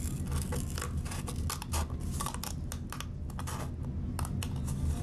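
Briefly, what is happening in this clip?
Scissors snipping into the side of a paper cup, a run of short, irregular cuts and crackles of the stiff paper.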